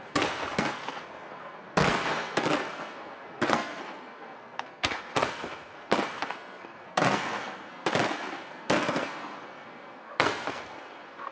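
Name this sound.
fireworks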